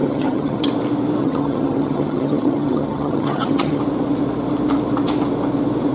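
Close-miked eating sounds: someone chewing spaghetti, with scattered soft wet mouth clicks over a steady low hum.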